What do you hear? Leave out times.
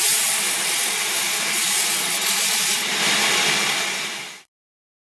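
Shop vacuum running through a dust-collection hood beside a wood lathe, with a sanding pad rubbing on the spinning wooden bottle stopper.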